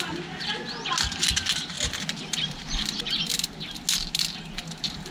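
Scattered, irregular light clicks and rustles of cord being handled and pulled, with birds chirping in the background.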